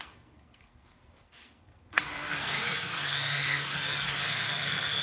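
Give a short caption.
Drill spinning the mill's Z-axis screw to run the head down its column.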